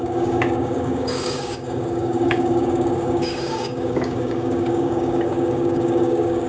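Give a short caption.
WEN 3939 9-inch bandsaw with a 1/4-inch blade running with a steady hum, its blade cutting thin wooden strips into short pieces.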